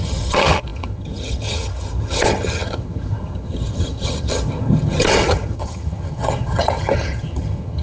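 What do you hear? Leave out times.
Kitchen knife cutting fruit on a plastic cutting board.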